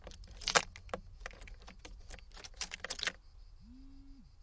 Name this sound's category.
Sound effects > Vehicles